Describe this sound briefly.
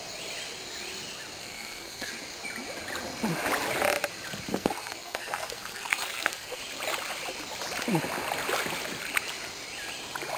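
Kayak paddles dipping and splashing in river water in irregular strokes and drips, over a steady background hiss.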